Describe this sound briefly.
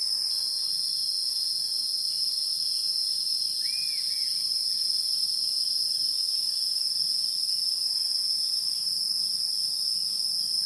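Steady high-pitched drone of an insect chorus, unbroken throughout, with a few faint short chirps here and there.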